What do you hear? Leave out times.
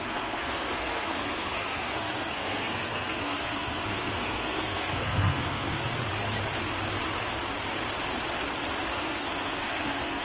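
Shallow stream flowing steadily, an even rushing of water, with a few brief low thumps.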